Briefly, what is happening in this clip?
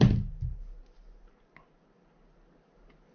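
Light clicks from small reel parts and tools being handled.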